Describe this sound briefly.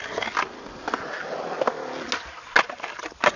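Skateboard wheels rolling on smooth concrete, broken by several sharp clacks of the board hitting the concrete.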